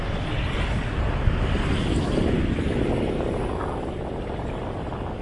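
Harbour water lapping and washing against a concrete quay edge, swelling a little about one and a half to three and a half seconds in, with wind rumbling on the microphone.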